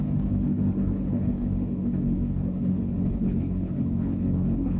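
Twin Otter's PT6A turboprop engines and propellers running while the aircraft taxis, heard from inside the cabin as a loud, steady, deep drone. A single short click sounds shortly after the start.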